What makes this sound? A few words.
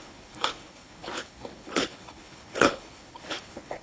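chewing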